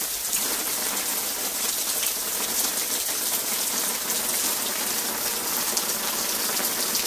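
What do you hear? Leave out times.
Heavy rain falling steadily: a dense, even hiss of many small drop ticks.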